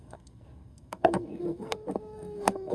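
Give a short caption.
Small plastic clicks and knocks with light splashing as a plastic doll is dipped head-first into a cup of soapy water.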